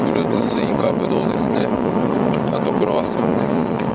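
Steady cabin noise of an Airbus A350-900 airliner in flight, with faint indistinct voice sounds over it and a few light clicks between two and three seconds in.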